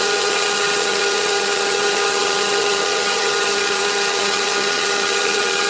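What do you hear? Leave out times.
Wood router with a carbide bit spinning at speed and carving a wooden hammer handle as it turns on the lathe: a steady high motor whine over a rushing hiss.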